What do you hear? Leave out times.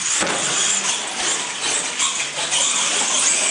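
Two radio-controlled monster trucks racing flat out across a concrete floor.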